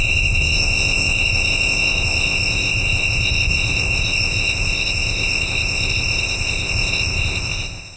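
A steady chorus of insects trilling, with rapid repeating chirps over a high continuous hiss, fading out near the end.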